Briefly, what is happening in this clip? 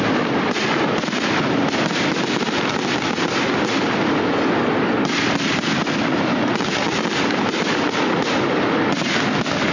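Large aerial fireworks display at close range: a dense barrage of shell bursts and crackling stars, the bangs and crackle overlapping without a break.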